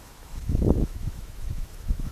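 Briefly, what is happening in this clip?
Irregular low thumps and rustles of a handheld camera being carried on a walk.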